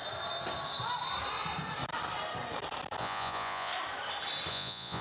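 Indoor volleyball rally: several sharp smacks of the ball being hit, with players calling out, echoing in a large sports hall.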